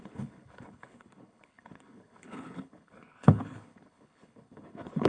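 A person falling backwards into a box while holding the recording phone: scuffling and phone-handling noise, a loud thump about halfway through, then a cluster of knocks near the end.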